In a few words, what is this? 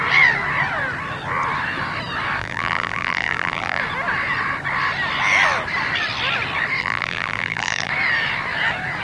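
birds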